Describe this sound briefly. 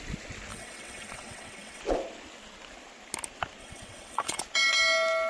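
Small mountain stream running steadily over stones, with a few sharp knocks scattered through.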